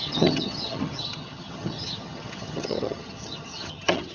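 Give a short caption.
Birds chirping, with a few sharp metallic clicks and knocks from an adjustable spanner working a rusted, rounded bolt; the clicks are the loudest sounds.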